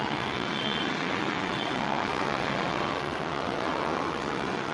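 Steady rumble of a diesel locomotive and its train approaching from a distance, mixed with road traffic noise.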